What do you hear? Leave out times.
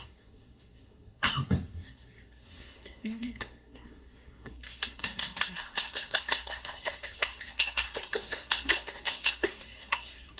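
A metal fork beating egg wash in a ceramic bowl.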